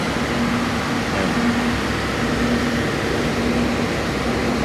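Steady machinery hum in a workshop, with a low tone that pulses on and off roughly once a second.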